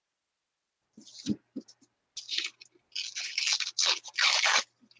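Painted paper being handled and torn by hand: a run of crackly rustles starting about a second in, loudest near the end, with a soft knock near the start.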